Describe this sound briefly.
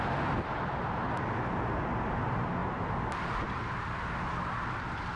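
Wind buffeting the microphone and road noise of a road bicycle riding steadily.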